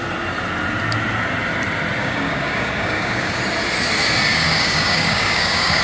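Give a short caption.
Train running on rails with a loud continuous rumble.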